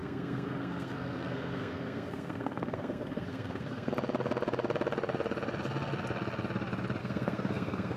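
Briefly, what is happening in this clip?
Helicopter flying over.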